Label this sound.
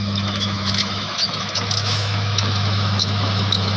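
excavator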